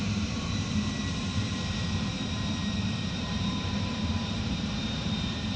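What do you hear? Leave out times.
CNC car-mat cutting machine running.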